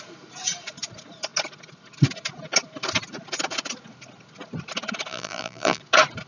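Irregular light clicks and clinks of metal battery cables, terminal lugs and hardware being handled while lead-acid batteries are rewired from series to parallel.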